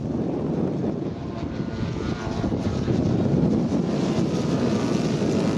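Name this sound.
model aircraft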